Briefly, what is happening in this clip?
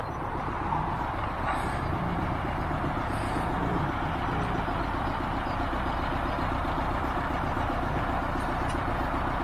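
An engine idling steadily with an even low rumble, with a couple of faint clicks early on.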